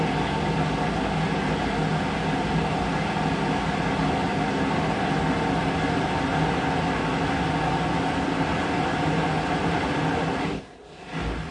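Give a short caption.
Whirlpool FreshCare+ front-loading washing machine running with a steady motor hum.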